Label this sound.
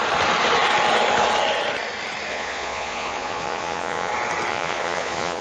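model train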